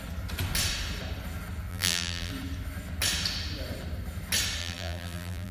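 A barbell loaded with bumper plates hits the rubber gym floor on each deadlift rep: four sharp clanks about a second and a quarter apart, each ringing briefly in the hall.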